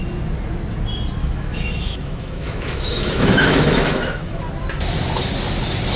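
Rice stir-frying in a wok: a steady sizzle starts suddenly about two-thirds of the way in, with a metal spatula scraping and clinking against the pan. Before it, a low background hum with a short swell of noise in the middle.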